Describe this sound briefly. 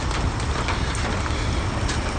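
Handheld walk through wet brush: leafy branches brushing and scraping past, with scattered twig-like clicks over a steady low rumble.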